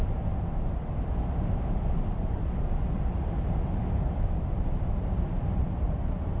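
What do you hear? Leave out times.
Scania R520 truck with its V8 diesel driving along at a steady pace: a low, even engine drone mixed with tyre and road noise.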